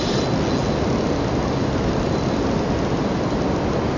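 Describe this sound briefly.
Steady rush of water pouring over a dam spillway into the river below, an even, unbroken noise.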